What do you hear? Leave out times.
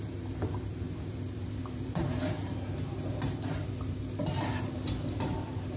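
Pieces of kajoor dough deep-frying in hot oil in a karahi, a steady sizzle, with a wire-mesh skimmer clinking and scraping against the pan several times as the pieces are turned and lifted out.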